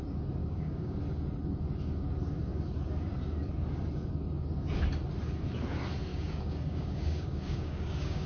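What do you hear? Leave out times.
Tram running: a steady low rumble.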